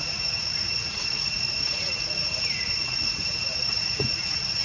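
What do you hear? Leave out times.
Steady high-pitched insect drone that holds one pitch throughout, with a low rumble underneath.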